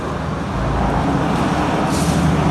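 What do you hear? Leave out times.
A motor vehicle passing on a nearby road.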